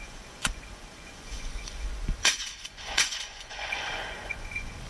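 Two sharp shotgun reports about three-quarters of a second apart, preceded by a fainter crack about two seconds earlier.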